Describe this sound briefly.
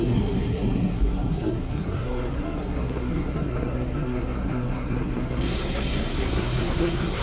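MAN D0826 LUH12 inline-six turbo diesel of a 1998 MAN NL223 city bus heard from inside the cabin.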